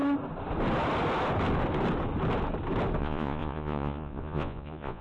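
Tractor-trailer crash heard from inside the cab: a brief pitched tone at the start, then a loud rush of crunching, scraping and clattering debris with many sharp impacts, dying down near the end.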